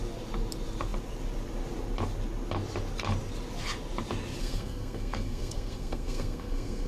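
Hand kneading sticky pumpkin and glutinous rice flour dough in a bowl: soft squishing with irregular light clicks and taps of the hand and dough against the bowl, the sharpest about three seconds in. A steady low hum runs underneath.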